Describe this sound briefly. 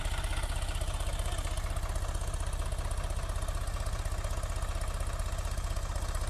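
Sonalika tractor's diesel engine running hard, straining to pull a loaded trolley out of soft sand in which its rear wheels are stuck.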